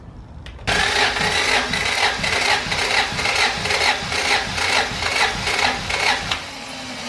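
Starter motor cranking a Honda DOHC VTEC four-cylinder engine for a compression test, without it firing. It starts about a second in, goes in an even pulsing rhythm of about three strokes a second under a steady starter whine, and stops shortly before the end.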